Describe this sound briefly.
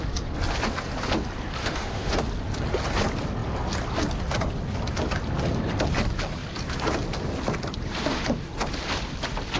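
Nacra 15 sailing catamaran under way: a steady rush of water and wind noise with many short splashes against the hulls.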